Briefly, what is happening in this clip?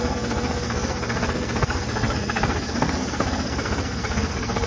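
Tractor diesel engine running steadily close up, under load from the hydraulics that tip the trolley bed and lower it again after unloading grain.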